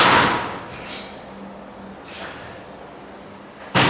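Blackout roller blind on a roof window being pulled along its rails: a short noisy burst at the start that dies away within half a second, then quiet, and a sharp click at the very end.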